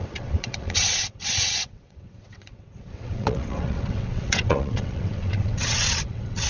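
Hand ratchet tightening a nut on the alternator's terminal stud: two pairs of short raspy clicking runs, about a second in and again near the end, with scattered small clicks over a low steady rumble.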